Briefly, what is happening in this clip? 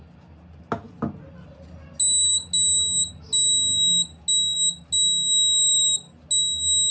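An infrared proximity sensor circuit's alarm sounding a high, steady-pitched beep in six bursts of uneven length, switching on as a card is held in front of the sensor.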